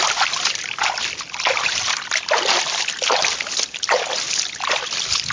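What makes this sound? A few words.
water splash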